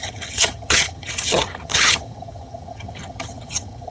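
Deck of oracle cards being shuffled by hand: about five short papery rustles roughly half a second apart in the first two seconds, then only a couple of faint card ticks as a single card is drawn.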